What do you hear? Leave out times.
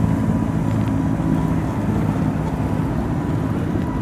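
Electric motor and geartrain of a 1:10 scale RC4WD Gelande 2 Defender 90 crawler whining as it crawls over loose dirt and gravel.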